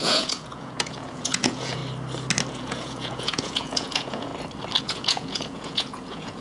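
Close-up eating sounds: chewing with wet mouth smacks and a scatter of sharp clicks and crunches as food is eaten by hand.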